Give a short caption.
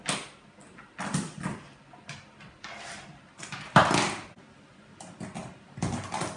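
Pit bull terrier worrying a fidget spinner on a wooden floor with its nose and paws: a run of irregular short knocks and scuffs of the spinner and the dog on the floorboards.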